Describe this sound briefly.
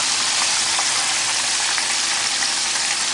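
Flour-coated chicken wings deep-frying in hot oil: a steady, even sizzle.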